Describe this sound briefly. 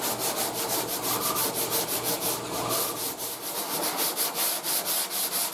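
Sandpaper on a small hand-held block rasping over cured body filler on a truck fender, in quick, rhythmic back-and-forth strokes with a few short breaks.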